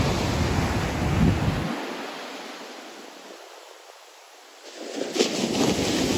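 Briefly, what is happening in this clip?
Heavy surf from a hurricane swell breaking and washing up the beach, mixed with wind rumbling on the microphone.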